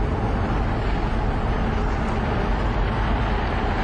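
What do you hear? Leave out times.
Large Acciona Trasmediterranea ro-pax catamaran ferry passing close alongside: a steady, loud noise of its engines and the water, with a faint low drone.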